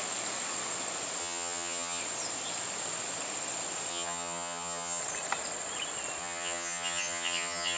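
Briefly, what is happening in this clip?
Insects shrilling in one steady high-pitched drone, with scattered short bird chirps.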